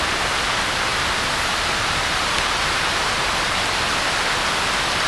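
Steady rushing of a shallow, rocky mountain stream flowing over stones, with a brief faint click near the start.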